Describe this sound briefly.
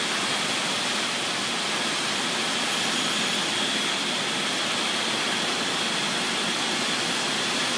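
Routech Accord 30 FX CNC machining centre routing wood: a loud, steady rushing noise with a thin high whine from the spindle that holds constant throughout.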